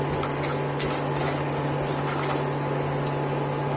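Badi (sun-dried lentil dumplings) frying in shallow oil in a nonstick pan: a steady sizzle full of small crackles and a few sharper ticks, over a steady low hum.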